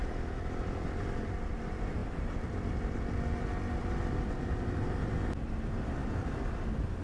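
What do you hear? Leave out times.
Motorcycle engine running at a steady cruising speed on the road, with heavy wind buffeting on the helmet microphone.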